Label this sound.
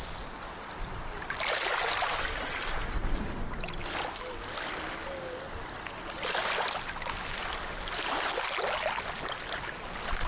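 lake waves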